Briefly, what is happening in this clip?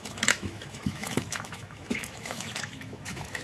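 Hand swishing and rubbing sliced mushrooms in water in an aluminium pot, with irregular splashes and sloshing.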